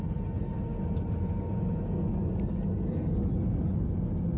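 Cabin noise inside an Airbus A320-family airliner on its takeoff run: a steady, loud low rumble from the jet engines and the wheels on the runway, with a faint high whine that fades out about halfway through.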